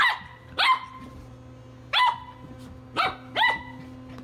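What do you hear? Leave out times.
Welsh Corgi puppy barking at a Sonicare electric toothbrush: dozens of short, sharp barks in quick runs.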